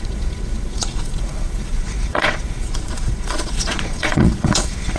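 Side cutters snipping the nichrome resistance wire of a broken-open ceramic wirewound resistor, with handling of the ceramic and cement pieces: a few sharp clicks and snaps from about two seconds in, the loudest near the end.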